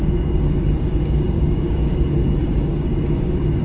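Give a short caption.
Jet airliner cabin noise while taxiing, heard from inside the cabin: a steady low rumble of engines, airflow and rolling, with a thin steady high whine over it.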